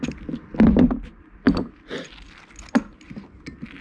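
Knocks and clanks of a Volkswagen MK3 GTI/G60 brake caliper being worked apart by hand, its body pulled from the carrier bracket: a heavy knock about a second in, then two sharper single knocks a little after and near three seconds, with light metal clicks between.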